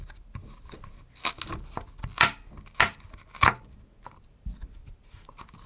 Sound of a knife cutting an onion